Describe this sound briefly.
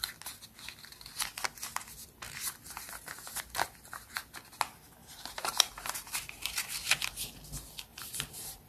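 A sheet of origami paper being folded and creased by hand, giving a long run of short crisp crinkles and rustles.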